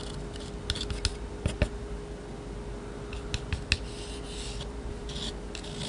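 Metal palette knife scraping and smearing thick paint across paper: soft, intermittent scrapes with a few small clicks of the blade, over a faint steady hum.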